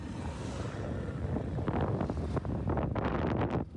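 Wind buffeting the phone's microphone from a moving vehicle, over a loud, steady rumble of road and engine noise; the gusts come thicker and harder from about two seconds in, and ease briefly just before the end.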